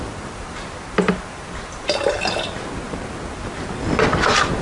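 Bleach poured from a plastic jug into a small plastic measuring cup, trickling in, with light knocks of the plastic being handled. The loudest sounds are a few sharp clicks near the end.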